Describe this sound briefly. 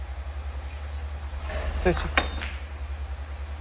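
Snooker balls clicking.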